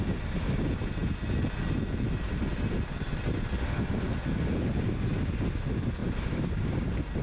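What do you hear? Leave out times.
Yamaha F1ZR 110 cc two-stroke underbone motorcycle riding at speed: steady wind rumble buffeting the rider's camera microphone over the running engine.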